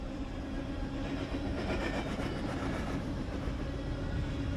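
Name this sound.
freight train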